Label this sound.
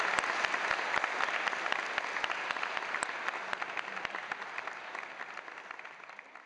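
applause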